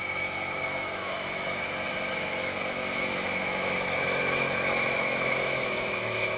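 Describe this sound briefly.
Antique tractor engine working hard under load as it pulls the weight sled and puffs black smoke.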